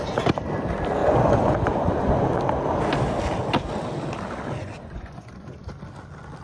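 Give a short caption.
Skateboard wheels rolling over rough concrete while the skater pushes, with several sharp clicks along the way.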